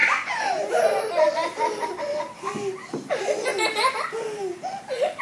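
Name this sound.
child laughter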